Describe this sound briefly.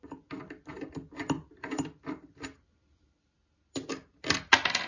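Hand work with small metal parts: a long run of separate clinks, clicks and light knocks, with short scrapes and brief silences between them.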